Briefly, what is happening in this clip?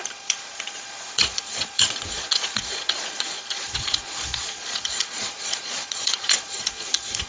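Brayer rolling acrylic paint out across a gel printing plate, giving irregular sticky clicks and ticks.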